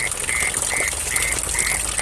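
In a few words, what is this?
mole cricket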